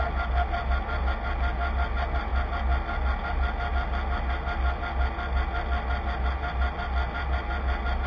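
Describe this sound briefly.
Drive machinery of a radio-controlled model Voith Schneider tug running steadily under way, heard close through the deck: a constant low hum with a steady mechanical whine on top.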